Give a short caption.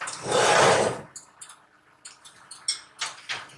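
A wire oven rack and a ceramic baking dish being handled at an open oven.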